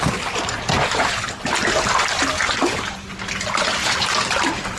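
Water splashing and trickling, with many small irregular splashes.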